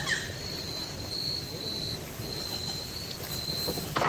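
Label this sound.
cast net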